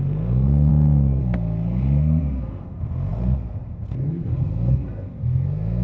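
A car engine being revved: one longer swell up and back down, then a run of quick throttle blips, about two a second, each rising in pitch and dropping off.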